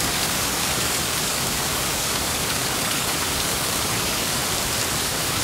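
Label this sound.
rain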